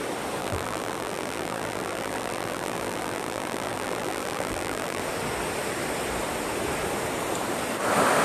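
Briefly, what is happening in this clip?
Stream water rushing over rock slabs in a steady rush.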